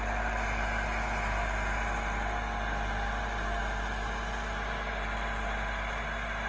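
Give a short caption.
Massey Ferguson 385 tractor's diesel engine running steadily under load as it pulls an 11-tine cultivator through the soil, slowly fading as the tractor moves away.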